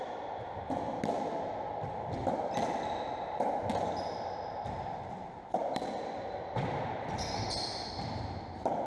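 Racketball (squash57) rally on a squash court: the ball cracks off rackets, walls and floor about once a second, each hit ringing on in the court. Short high squeaks, typical of shoes on the wooden floor, come between the hits.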